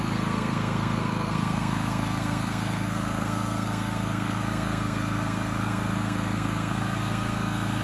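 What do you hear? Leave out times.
Cummins Onan P4500i inverter generator's single-cylinder OHV engine running steadily at an even pitch after starting. It runs now that the faulty light indicator module, which had been cutting the spark, has been replaced.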